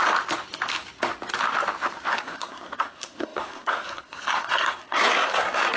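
Cardboard packaging being handled and opened: irregular crinkling and rustling with a few sharp taps and clicks.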